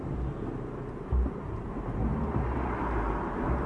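Steady engine and road rumble of a car driving, heard from inside the cabin through a dashcam, with one short low thump a little over a second in.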